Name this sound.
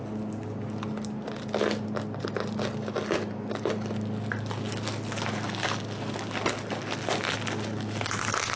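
plastic wrapping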